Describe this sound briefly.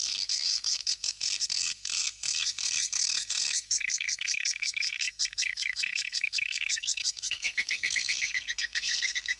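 Swiftlet lure-call recording: a dense, continuous twittering of rapid high chirps, the call sound played to draw swiftlets into nest houses.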